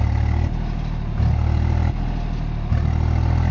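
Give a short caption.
Swaraj 735 XT tractor's three-cylinder diesel engine revving in repeated surges under load, the tractor stuck in mud and trying to drive out.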